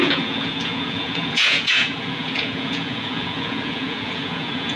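A metal ladle clanking against a metal cooking pot of soup: one sharp knock at the start and two more close together about one and a half seconds in, over a steady background hum.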